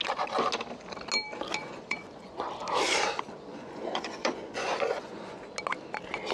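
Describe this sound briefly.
Close-up eating sounds: broth slurped from a wooden spoon, chewing, and the wooden spoon and chopsticks clicking against the clay pot and dishes in short, irregular bursts.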